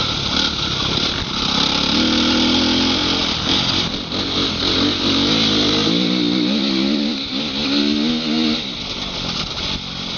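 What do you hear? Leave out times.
Off-road dirt bike engine heard from on board, its pitch rising and falling again and again as the rider works the throttle and gears. A steady hiss of wind and riding noise runs underneath.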